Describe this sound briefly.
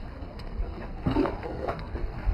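Outdoor ambience of a rocky sea shore: wind rumbling on the microphone over small waves lapping the rocks.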